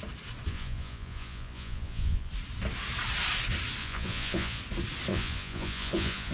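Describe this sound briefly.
A brush spreading wet wood stain across a dresser top in faint repeated strokes.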